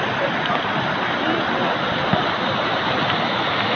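Fast-flowing floodwater rushing steadily, a river swollen by heavy rain pouring across a road.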